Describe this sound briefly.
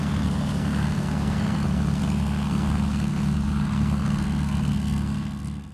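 Britten-Norman Islander twin-propeller aircraft taxiing.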